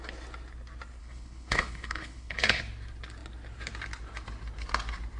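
Light clicks and taps of plastic parts being handled: a two-cell 18650 battery pack and a camping lamp's plastic housing being shifted about, with two louder knocks about one and a half and two and a half seconds in. A low steady hum runs underneath.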